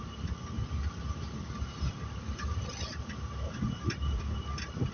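Road vehicle running at speed with rumbling wind and road noise, heard from the open back of the vehicle. A few sharp rattles come a little over halfway through and near the end.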